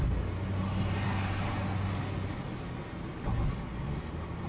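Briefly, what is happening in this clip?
Car cabin noise while driving on a city road: steady low rumble of engine and tyres, with a few short horn toots from traffic and several sharp knocks along the way.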